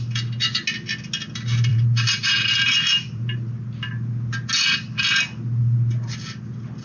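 Shattered gear chunks and small steel transmission parts clinking and scraping as they are picked out of a transmission case by hand, in irregular clusters of sharp, ringing clinks: the debris of stripped gears. A low, steady hum runs underneath.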